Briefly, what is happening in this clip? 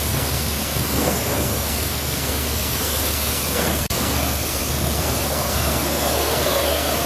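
Pressure-washer wand spraying water onto a car body for the final rinse: a steady hiss of spray with a low hum underneath.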